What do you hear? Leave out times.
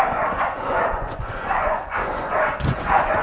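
Bay dogs barking rapidly and without pause.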